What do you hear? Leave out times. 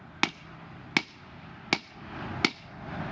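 Hand hammer striking red-hot steel on an anvil while forging an axe head.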